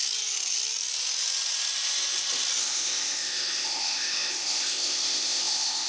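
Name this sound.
angle grinder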